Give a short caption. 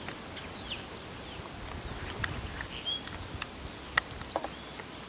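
Outdoor ambience with birds chirping, short high calls scattered throughout and a few sharp clicks.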